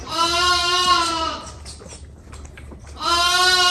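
Lambs bleating while being bottle-fed: two long, steady calls, each about a second and a half, the second starting about three seconds in.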